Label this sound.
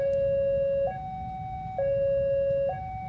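crossing alarm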